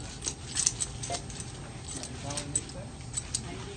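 Irregular light clicks and jingles, several a second, with faint voices in the background.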